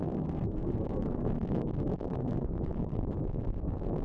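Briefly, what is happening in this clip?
Heavy wind buffeting the microphone over the rush of water along a Montgomery 17 sailboat's hull as it sails at speed, loud and nearly constant.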